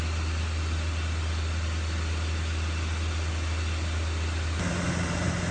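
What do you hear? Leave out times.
Steady drone of a light single-engine airplane's piston engine and propeller, heard from inside the cabin in cruise flight.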